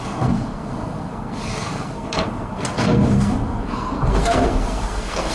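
Series of clunks and knocks from a Hissmontering AB elevator car's doors and mechanism as a floor button is pressed and the lift gets ready to move, the loudest about two and a half seconds in.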